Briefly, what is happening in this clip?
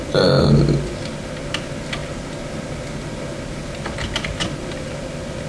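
Typing on a computer keyboard: scattered light keystrokes as a line of text is entered.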